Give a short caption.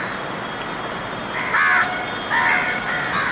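Crows cawing: short harsh caws repeated again and again, some loud and close, others fainter.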